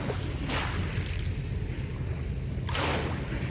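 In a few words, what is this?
waves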